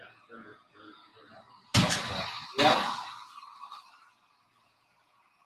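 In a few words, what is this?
voices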